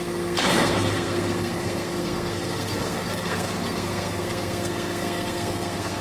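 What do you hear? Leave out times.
Hydraulic scrap metal baler running with a steady hum as its ejection cylinder pushes a compressed metal bale out of the chamber.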